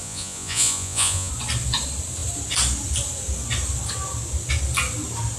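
Irregular sharp clicks and ticks, a handful of them louder than the rest, over a faint low hum.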